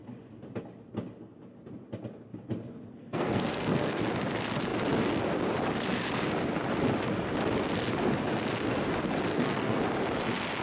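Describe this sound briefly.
Fireworks going off, many at once: a dense run of bangs over steady crackling.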